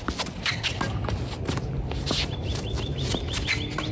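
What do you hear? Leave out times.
Tennis rally on an outdoor hard court: the sharp pops of racket strings hitting the ball and the ball bouncing, with scuffing footsteps on the court.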